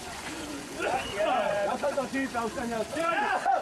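Raised voices shouting, the words unclear, over a steady background hiss.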